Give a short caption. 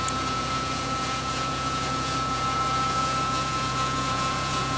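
Stainless-steel chopper/pulverizer driven by a 3 HP electric motor running steadily, a constant whine over a low hum.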